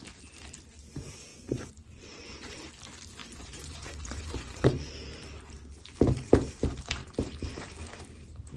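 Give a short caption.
Wooden spoon stirring flour into a wet yogurt mixture in a bowl to form a shaggy dough: soft scrapes and irregular knocks of the spoon against the bowl.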